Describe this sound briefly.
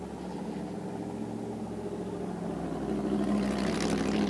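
Engines of 1950s sports racing cars lapping a course, their note rising and falling with the throttle.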